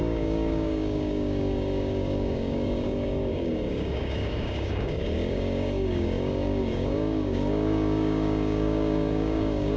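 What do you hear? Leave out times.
Off-road vehicle engine running hard at riding speed.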